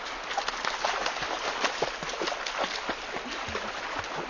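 Stream water running and splashing over rocks: a steady rush full of many small, sharp splashes and drips.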